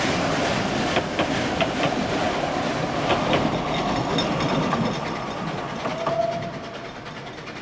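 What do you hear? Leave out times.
Ffestiniog Railway narrow-gauge steam train passing close by, with a fast, even rhythm of beats and the rattle of its carriages over the track.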